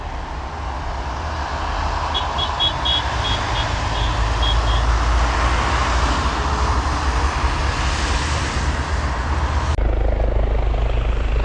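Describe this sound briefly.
Helicopter rotor and engine running steadily.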